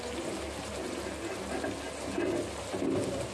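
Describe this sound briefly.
A spatula stirring thick, simmering kadhi in an aluminium pot: a steady wet, sloshing background with several short scrapes and knocks of the spatula against the pot.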